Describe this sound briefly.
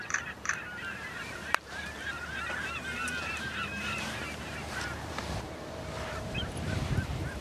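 A flock of birds calling over and over in short, wavy calls.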